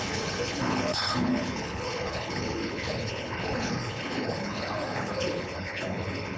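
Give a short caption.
Steady rain falling, a constant hiss.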